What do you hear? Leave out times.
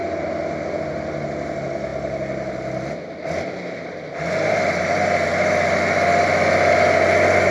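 Steady motor-vehicle engine and road noise picked up by a bicycle-mounted camera.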